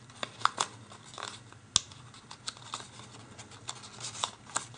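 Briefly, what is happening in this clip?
Origami paper rustling and crinkling softly under the fingers as creases are pushed in and pressed.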